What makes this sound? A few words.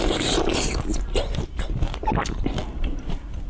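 eating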